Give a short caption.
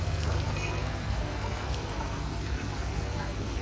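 Water splashing and bubbling steadily in aerated live-seafood tanks, over a steady low hum.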